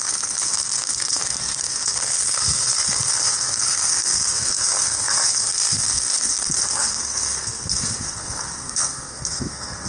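A perforated steel ladle stirring grated coconut with coriander seeds and dried chillies in a black iron kadai: irregular scraping clicks and knocks against the pan over a steady high hiss, which fades about seven and a half seconds in.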